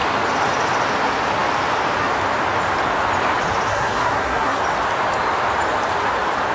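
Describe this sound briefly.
A steady, even rushing outdoor noise.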